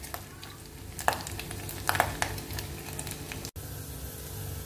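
Diced pork cheek and ear frying in hot oil in a small saucepan, sizzling steadily with a few sharp pops and spatters in the first half as the meat browns.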